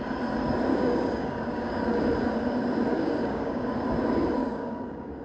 Sound effects > Vehicles
Tram passing by at moderate speed (30 kph zone) on a track embedded in asphalt. Recorded in Tampere, Finland, in December 2025 in a wet weather with mild wind. May contain slight background noises from wind, my clothes and surrounding city. Recorded using a Samsung Galaxy A52s 5G. Recorded for a university course project.